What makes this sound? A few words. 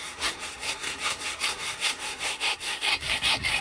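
saw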